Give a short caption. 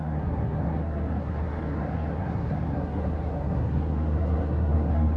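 Cessna 172 Skyhawk light aircraft's piston engine and propeller droning steadily overhead, fairly faint.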